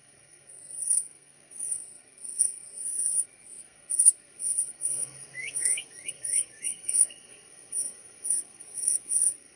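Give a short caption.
Northern cardinal nestlings begging.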